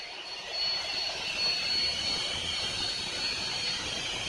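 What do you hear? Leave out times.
Electric blower running steadily, pushing air through a hose into a large plastic inflatable: a continuous rush of air with a thin, high steady whine.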